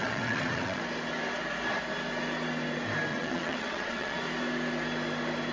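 1981 Hoover Junior U1104 upright vacuum cleaner running steadily on a rug, its motor humming and its beater bar beating the carpet as it is pushed back and forth.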